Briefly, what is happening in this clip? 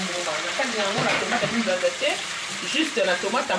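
Sliced tomatoes and yellow bell pepper sizzling as they are scraped with a spatula into hot oil in a pot. A person's voice is heard over the frying throughout.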